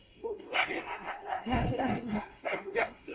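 Dogs barking aggressively: a rapid run of barks starting about half a second in and going on to the end.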